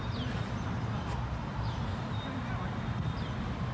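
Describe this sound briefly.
Open-air ambience at a grass football pitch.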